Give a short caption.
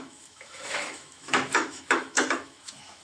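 Metal clunks and a scrape as a ball screw end plate is pushed and seated against a lathe's cross slide.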